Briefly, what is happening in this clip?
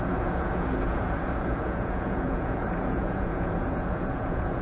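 Steady engine and road noise of a car being driven, heard inside the cabin through the dash cam's microphone, with a low, even hum and no sudden events.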